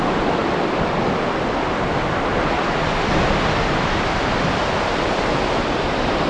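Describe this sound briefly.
Ocean surf breaking and washing up a sandy beach.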